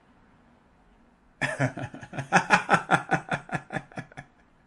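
A man laughing loudly: a run of quick vocal bursts, about four a second, starting about one and a half seconds in and lasting about three seconds.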